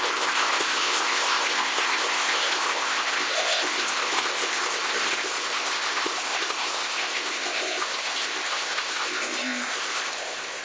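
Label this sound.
stream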